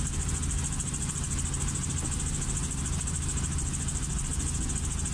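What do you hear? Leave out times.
Robinson helicopter's piston engine and rotors running steadily, with a steady high whine.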